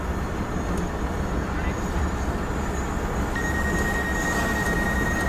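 Pickup truck driving along a road, a steady low rumble of engine and road noise heard from the open truck bed. About three and a half seconds in, a steady high-pitched alarm tone starts: the DJI Mavic Pro's object-detection warning.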